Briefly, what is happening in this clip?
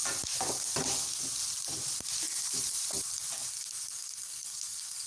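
Diced meat and onions sizzling in a frying pan while a wooden spoon stirs and scrapes, knocking against the pan in quick, irregular clicks.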